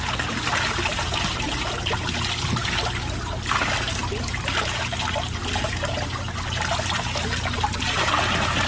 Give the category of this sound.
Sound effects > Natural elements and explosions